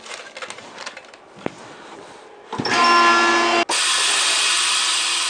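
Chamber vacuum sealer running a cycle: a sharp click, then about a second later the machine starts with a humming whine. After about a second this switches abruptly to a loud, steady hiss that cuts off near the end.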